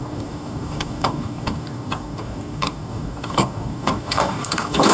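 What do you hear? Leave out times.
Lutino budgerigar making irregular soft clicks and ticks.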